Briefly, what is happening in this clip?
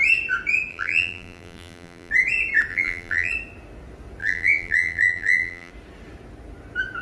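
Male cockatiel singing.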